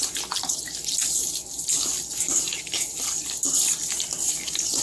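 Raw shucked oysters being rubbed gently by hand with coarse salt in a stainless steel bowl: soft wet squishing with irregular little clicks and drips, as the salt-wash draws dark, slimy water out of the oysters.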